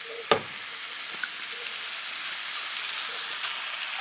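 Beef and spices sizzling in a frying pan for rendang, a steady hiss that grows slightly louder as thick coconut cream is spooned in. There is one sharp knock about half a second in.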